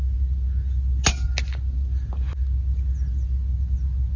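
Artemis P15 PCP air rifle firing a single shot about a second in: one sharp crack, followed by a few faint ticks, over a steady low rumble.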